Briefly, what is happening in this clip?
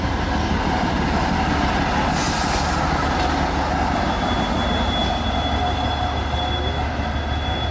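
DR1A diesel multiple unit rolling slowly into the station.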